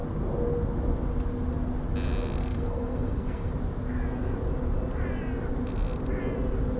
Berlin, Plänterwald, Spree - moving, various sounds
moving around. various sounds around this spot: the power plant, a squeeking tree, pedestrians and joggers, the rusty big wheel of the abandoned spreepark funfair.
(tech note: SD702 DPA4060 binaural)